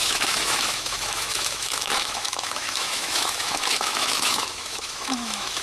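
Dry corn leaves and husks rustling and crackling while corn is being picked, with irregular sharp cracks. A short voice sound comes near the end.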